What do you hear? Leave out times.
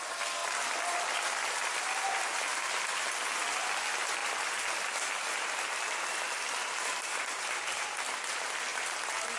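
A large audience applauding in a reverberant church after a piece ends.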